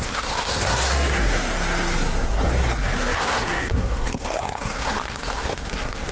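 Car tyre rolling slowly over items on asphalt and crushing them: irregular crackling and crunching over the low rumble of the car.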